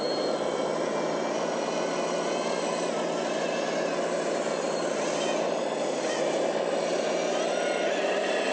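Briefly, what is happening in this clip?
Motors of radio-controlled scale construction machines running steadily.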